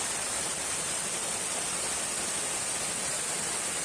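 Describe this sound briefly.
Fast floodwater pouring over a road and churning through roadside bushes: a steady, unbroken rush of water with a bright hiss.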